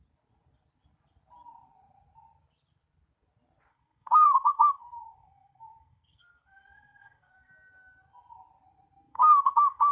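Zebra dove (perkutut) singing: two loud phrases about five seconds apart, each a quick run of three or four clipped coos trailing into a softer rolling trill, with faint cooing between them.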